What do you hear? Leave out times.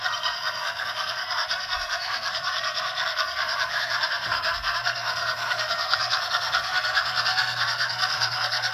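On30 model trains running on the layout: a steady rattle of small wheels on the track.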